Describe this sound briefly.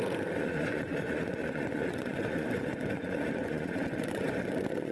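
Harley-Davidson Sportster V-twin motorcycle engine running under way, heard from on the bike, its note rising and falling with the throttle.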